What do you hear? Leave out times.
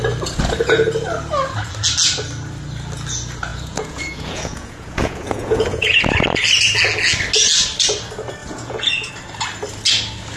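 Budgerigars chirping and chattering.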